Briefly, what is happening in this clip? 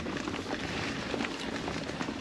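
Mountain bike rolling fast down a dirt singletrack: steady tyre and rushing noise, with scattered clicks and rattles from the bike over bumps.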